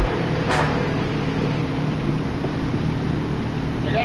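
Steady rush of moving water where the current breaks over a shallow bar, with wind buffeting the microphone. There is a low thump at the very start and two sharp clicks in the first second.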